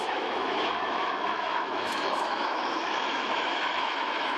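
Airbus A320 landing rollout: its twin jet engines spool up into reverse thrust, a loud steady rush that grows brighter and rises in pitch over the second half.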